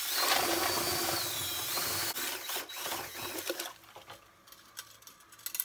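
Cordless drill spinning a metal stirring wand in a plastic fermenter bucket of liquid, mixing the batch. Its motor whine dips in pitch twice and stops about two seconds in, followed by irregular knocks and clicks.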